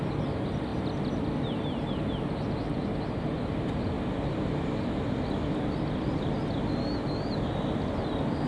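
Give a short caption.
Steady rumble of jet aircraft engines across an airfield, even in level throughout, with faint short bird chirps at times.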